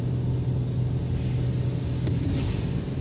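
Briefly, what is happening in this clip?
Steady low drone of a car driving on a wet road, heard from inside the cabin.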